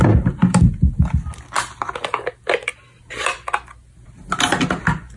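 Plastic stamp ink pad cases clicking and knocking as they are handled and set down on the table: a quick run of clicks at first, then scattered single knocks.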